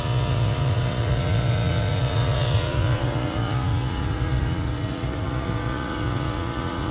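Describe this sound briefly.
Outdoor unit of a 2006 Heil 3-ton heat pump running with a steady hum made of several held tones.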